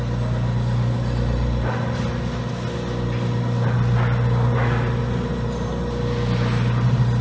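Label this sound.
grinder motor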